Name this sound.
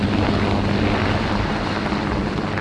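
helicopter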